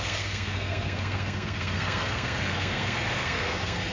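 An engine or motor running steadily with a low hum, under a continuous hiss.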